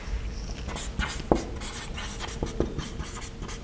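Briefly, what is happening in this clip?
Marker pen writing on a whiteboard: a series of faint, short strokes and taps as words are written.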